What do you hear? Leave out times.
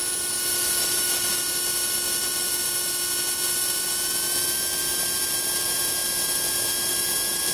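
Steady electrical hum and whine on the Cessna 172's cockpit intercom audio: several steady tones over a hiss.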